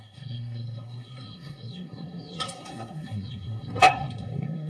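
Chickens clucking, with one sharp knock about four seconds in.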